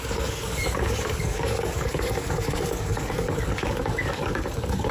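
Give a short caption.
Hand-cranked metal meat grinder being turned, crushing frozen finger-shaped ice pops and forcing them out through the grinder plate: a steady grinding full of small crackles.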